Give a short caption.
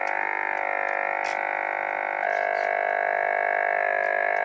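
Uniden BC125AT handheld scanner's speaker playing a Traxxas 27 MHz RC transmitter's control signal as a steady, buzzy drone of many stacked tones.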